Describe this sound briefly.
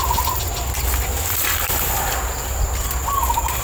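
Ivy gourd vines and leaves rustling and crackling as they are pulled and picked by hand.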